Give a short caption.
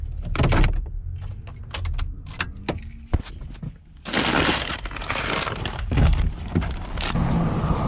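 Car keys jangling and a scatter of sharp clicks and knocks inside a parked car.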